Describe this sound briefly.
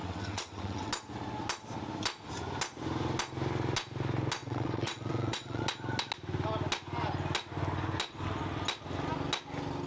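Hand hammer striking a hot steel sword blade, cut from a motorcycle disc brake rotor, on a steel post anvil.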